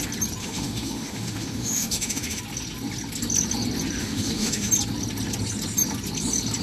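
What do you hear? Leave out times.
A crowd of hummingbirds: the humming buzz of many wings with a constant stream of short, high chirps and twitters.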